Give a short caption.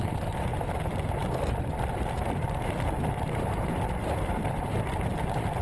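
Steady wind rush and low rumble on a handlebar-mounted camera's microphone, with tyre and road noise from a road bike rolling along asphalt.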